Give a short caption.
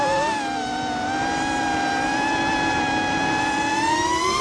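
FPV freestyle quadcopter's brushless motors and propellers whining.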